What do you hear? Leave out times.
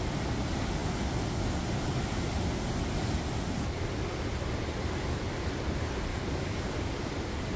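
The Rhine Falls in heavy flow: a loud, steady rush of falling water.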